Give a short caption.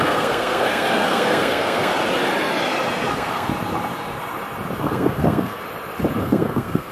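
Long intermodal freight train of tank-container wagons passing close at speed: a steady rush of steel wheels on rail with rhythmic clacking as wagon after wagon goes by, and a thin, wavering high ringing from the wheels.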